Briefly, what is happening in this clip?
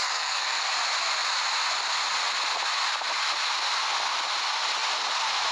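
Bahuti Waterfall in full monsoon flow: a steady rushing hiss of falling water with little low rumble.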